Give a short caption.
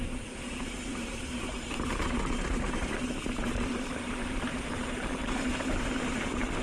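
Mountain bike riding fast down a dirt truck trail. There is continuous wind on the helmet-camera microphone, tyres rolling over dirt and rock, and knocks and rattles from the bike over bumps, under a steady buzz from the bike.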